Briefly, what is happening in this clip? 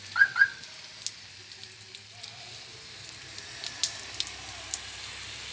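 Heavy rain falling on a wet street: a steady hiss with scattered drips and ticks.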